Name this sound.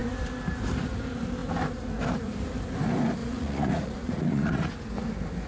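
honeybees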